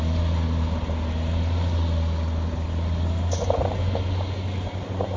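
Kubota DC70 combine harvester running steadily as it cuts rice in soft, sinking ground: a low, even engine drone. A few short, sharper sounds come over it in the second half.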